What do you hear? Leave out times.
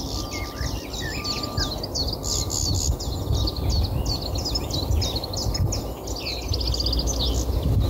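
Small birds calling and singing in short chirps and phrases over a low rumbling background.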